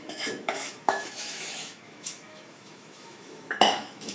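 Wooden spatula scraping and knocking paste out of a cooking pan, a quick run of taps in the first second, then a quieter stretch. Near the end one louder clunk as the pan is set down on the counter.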